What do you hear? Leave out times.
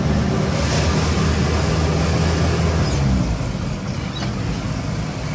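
Vehicle engine running and road noise heard from inside the cab while driving.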